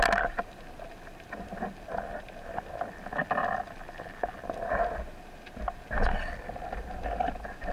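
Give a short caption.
Band-powered speargun firing underwater.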